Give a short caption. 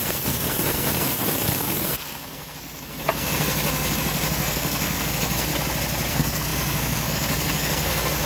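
Homemade band sawmill running, its blade ripping teak timber into boards.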